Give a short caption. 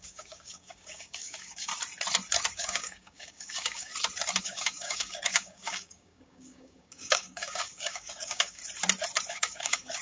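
Wire whisk beating thin, runny batter in a plastic bowl: fast, continuous clicking and scraping of the wires against the bowl.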